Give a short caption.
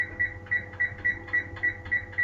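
Electric oven's control-panel keypad beeping with each button press as the cook time is entered.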